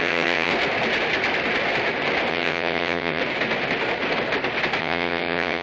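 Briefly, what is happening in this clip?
A train passing at speed.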